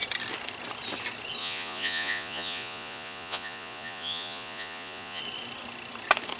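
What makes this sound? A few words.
spray can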